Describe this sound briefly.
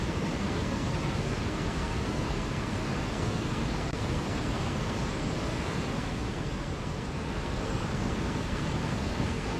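Small forest waterfall cascading over rocks into a pool.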